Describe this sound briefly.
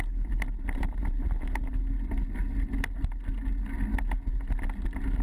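Mountain bike ridden fast down a dirt singletrack: a steady low rumble of tyres and wind buffeting on the microphone, with frequent sharp clicks and rattles as the bike jolts over bumps.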